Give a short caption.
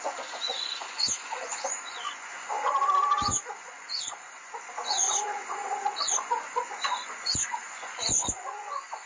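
Caged canaries chirping and calling.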